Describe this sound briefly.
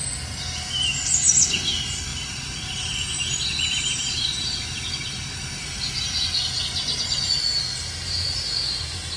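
Small birds chirping and singing: many short high chirps, trills and quick rising and falling notes overlapping, over a steady low background hum.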